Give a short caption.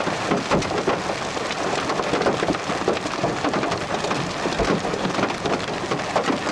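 Heavy rain and hail falling. A dense steady hiss of rain is shot through with many sharp cracks and knocks as hailstones, some of them large, strike hard surfaces.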